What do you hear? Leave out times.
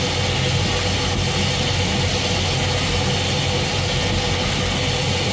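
Tap water running steadily into a stainless steel sink and flowing over its bottom toward the drain, an even rushing noise with a faint steady hum underneath.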